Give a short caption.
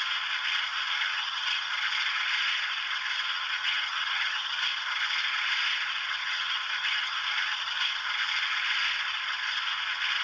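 Sound decoder of a DCC-fitted Bachmann Class 45 'Peak' model locomotive playing its diesel engine sound through a small onboard speaker, thin and hissy, while the model stands still.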